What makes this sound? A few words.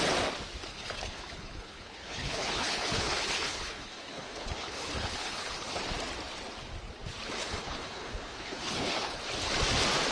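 ocean waves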